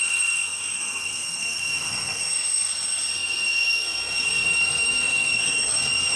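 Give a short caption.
Twin Turbomeca Marboré turbojets of a Morane-Saulnier MS.760 Paris running at taxi power, heard from the cockpit: a steady high-pitched whine over a rushing jet noise.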